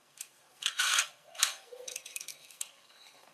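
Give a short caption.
Plastic spinning-top toy (Beyblade) launched into a stainless steel bowl.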